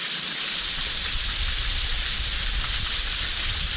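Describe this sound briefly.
Water of the Duwili Ella waterfall pouring and spraying past a rock overhang: a loud, steady hiss of falling water and drops striking rock.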